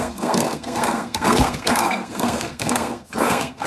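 Transformers MB-03 Megatron toy tank pushed back and forth across a tabletop, its small plastic wheels rolling and scraping in a quick run of about six rubbing strokes.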